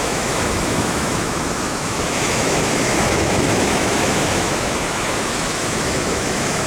Soundscapes > Nature
250815 160340 PH Strong waves at Lagoon beach binaural
Strong waves at Lagoon beach (binaural, please use headset for 3D effects). I made this binaural recording during a windy and wavy day, on a nice small beach located near a place called the Lagoon by the inhabitants of Tingloy island, in Batangas province, Philippines. Hopefully, I found a nice place sheltered from the wind, ideal to record theses strong splashy waves ! Recorded in August 2025 with a Zoom H5studio and Ohrwurm 3D binaural microphones. Fade in/out and high pass filter at 60Hz -6dB/oct applied in Audacity. (If you want to use this sound as a mono audio file, you may have to delete one channel to avoid phase issues).
splashing, ocean, seaside, binaural, tingloy, splash, coast, surfing, ambience, sea, water, shore, soundscape, beach, big, atmosphere, field-recording, Philippines, crashing, surf, waves, strong, island